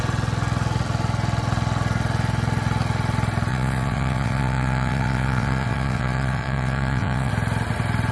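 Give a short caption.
Walk-behind two-wheel tractor with a rotary tiller attachment, its small engine running steadily at an even speed while it tills the soil.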